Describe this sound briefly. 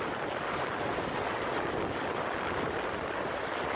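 Storm wind and heavy rain.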